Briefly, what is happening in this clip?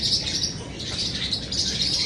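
White cockatoo chittering.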